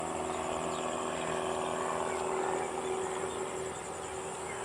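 Outdoor field ambience: insects trilling steadily and high, over a low, steady hum.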